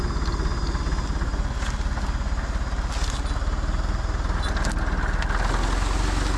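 Tractor's diesel engine running with a low, even firing beat while pulling a tree. About five and a half seconds in, the note deepens and grows slightly louder as the engine takes up more load.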